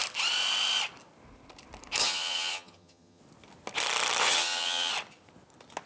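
Milwaukee M12 FUEL cordless driver spinning out numbered engine-block bolts, highest number first, in three short runs of steady whine. The third run, a little past halfway, opens with a harsher burst before it settles into the whine.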